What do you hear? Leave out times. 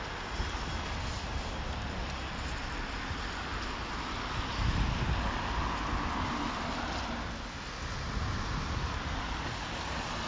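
Road traffic on a wet road.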